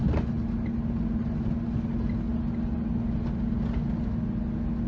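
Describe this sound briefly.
Scania OmniCity diesel double-decker bus heard from inside while under way: a steady engine and drivetrain drone with knocks and rattles from the body over bumps.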